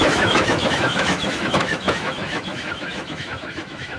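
Andrew Barclay 0-4-0 saddle tank steam locomotive passing close and pulling away, with a loud hiss of escaping steam. The sound is loudest at first and fades as the engine moves off.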